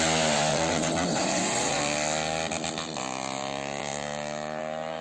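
KTM 390 single-cylinder motorcycle engine held at high revs, its pitch dipping briefly a few times, cut off abruptly near the end.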